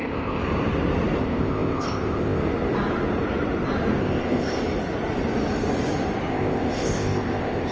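Seoul Subway Line 1 electric train running into an underground station: a steady rumble, growing slightly louder, with short high-pitched wheel squeals every second or so.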